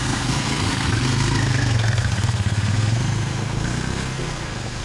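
Motorcycle engine running close by, its note steady at first and then fading as the bike moves away in the second half.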